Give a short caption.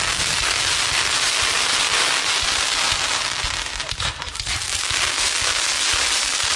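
Fireworks display.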